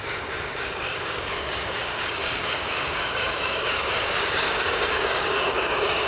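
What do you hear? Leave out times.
Garden-scale model train running along its track, wheels rolling on the rails.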